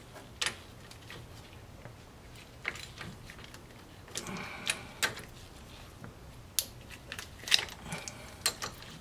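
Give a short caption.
Socket wrench loosening the rocker-arm bolts on a Nissan H20 engine's cylinder head: irregular sharp ratchet clicks and metal clinks of the socket on the bolts.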